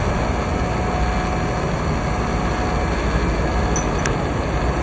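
Steady low rumble of workshop machinery, with a short loud burst of hissing noise near the end.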